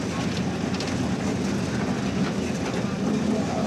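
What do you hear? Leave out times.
A small park ride train running with a steady rumble, with scattered clicks from its wheels on the track.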